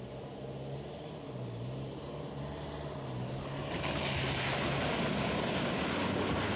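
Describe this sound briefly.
Volkswagen Amarok ute's engine revving hard as it drives through a muddy bog, growing louder as it nears.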